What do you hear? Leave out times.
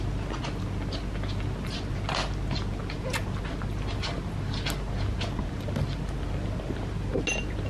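Newborn kitten suckling formula from a syringe nipple: a run of small wet smacking clicks.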